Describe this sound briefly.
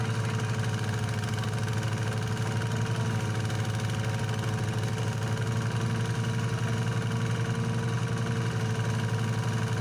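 Portable rice thresher driven by a small engine, running steadily as rice stalks are fed into its drum: an even, unbroken mechanical hum.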